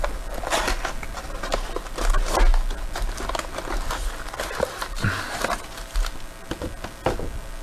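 Hands opening a sealed box of trading-card packs: wrapping crinkling and tearing, with cardboard and foil packs rustling in irregular scrapes and taps as they are pulled out.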